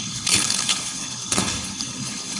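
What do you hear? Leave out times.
Hot fried urad dal vadas dropped one by one into a ceramic plate of water to soak: irregular small splashes and clicks over a faint sizzle.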